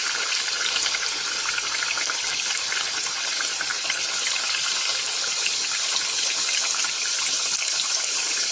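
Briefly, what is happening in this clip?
Dough pockets deep-frying in hot oil in a pot: a steady sizzle of bubbling oil.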